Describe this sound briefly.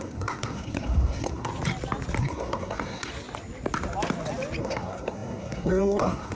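Pickleball play: sharp, irregular pops of paddles hitting a plastic pickleball and the ball bouncing on the hard court, with indistinct voices in the background.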